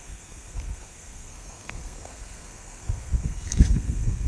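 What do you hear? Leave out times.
Fishing from a lakeshore: irregular handling knocks from the rod and a light water splash while a small smallmouth bass is hooked and brought in, over a steady low rumble.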